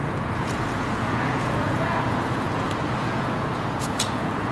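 Steady street background noise from an open-air grill, with a few faint sharp clicks, two of them close together near the end.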